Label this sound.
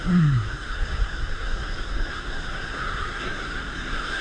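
surf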